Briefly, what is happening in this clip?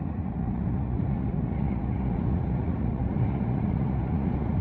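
Steady hum of city traffic with a light-rail train, an LRT Line 1 train on Taft Avenue, passing below.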